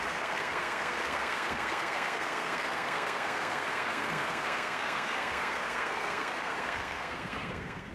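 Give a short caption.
Concert-hall audience applauding.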